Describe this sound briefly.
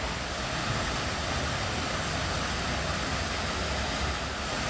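Steady rushing of a small cascade of water falling into a pond, with a low rumble underneath.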